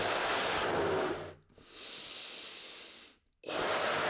Sound effects > Natural elements and explosions
Inflating balloon and tying knot 2
Subject : A dude Inflating a balloon. Then tying a knot (over two fingers, pinch it, pass the band over) Date YMD : 2025 July 25 Location : Indoors. Rode NT5 with a NT45-o Omni capsule. Weather : Processing : Trimmed and normalised in Audacity.
FR-AV2, inflate, Rode, NT45-o, Tascam, omni, omni-mic, knot, ballon, blowing, Inflating, indoor, mouth, Balloon, male, human, unprocessed, rubber, NT5-o, NT5o, tying, baloon